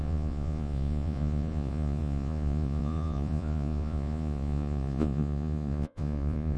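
Truck engine and road noise heard from inside the cab while driving, a steady low rumble. A few brief, faint tones sound around three seconds in. A sharp click comes about five seconds in, and the sound cuts out for an instant just before seven seconds.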